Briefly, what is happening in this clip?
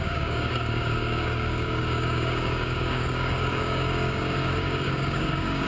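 Motorcycle engine running on the road at riding speed. Its note holds steady.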